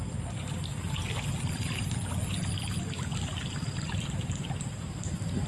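Water trickling and spattering off a bamboo-framed lift net (branjang) as it is hauled up out of a river, the spatters starting about a second in.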